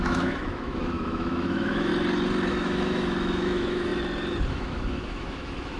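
KTM 890 Adventure R Rally's parallel-twin engine running at steady throttle on a dirt track, heard from the rider's position over wind rumble on the microphone. The engine note lifts slightly about one and a half seconds in and drops away about four and a half seconds in as the throttle eases.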